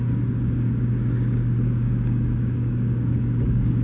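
Steady low hum over a faint even hiss, a constant background drone like a motor or appliance running, with no other distinct sound.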